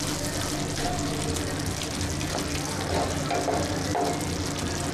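A wooden spoon stirring soft, cooked-down tomatoes in a nonstick pan over a gas flame, with a low steady sizzle. From about halfway through come several short scrapes and knocks of the spoon against the pan, the last one near the end.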